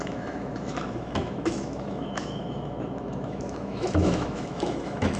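Small scattered clicks and rustles of hands tearing a puri over a plate, with one sharp, louder knock a little past halfway and a softer one soon after.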